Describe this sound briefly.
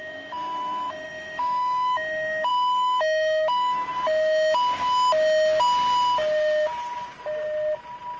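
Ambulance siren.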